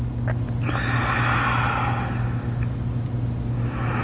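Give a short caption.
A woman taking two long, deep breaths during a yoga breathing cue.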